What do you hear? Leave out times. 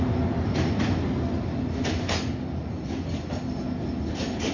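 Train running through a station with a low rumble and wheels clicking over rail joints.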